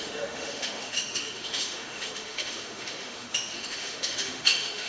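Cutlery and china cups clinking on a breakfast table, several sharp clinks over faint room chatter, the loudest about four and a half seconds in.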